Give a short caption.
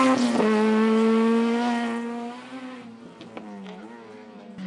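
Small racing saloon-car engines revving hard and lifting off over and over.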